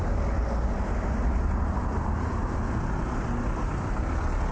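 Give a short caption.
City street traffic.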